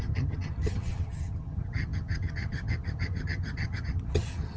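Rapid back-and-forth scratching of a scratch-off lottery ticket's coating with a pen-style scratcher tool, about six strokes a second, with a short pause about one and a half seconds in and another near the end.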